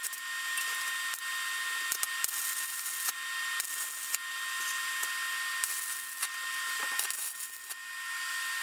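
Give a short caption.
Stick (MMA) electrode arc welding.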